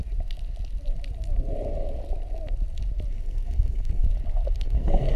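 Underwater sound picked up by a camera held below the surface: a steady low rumble of moving water with scattered crackling clicks, and a muffled bubbling swell about one and a half seconds in and again near the end.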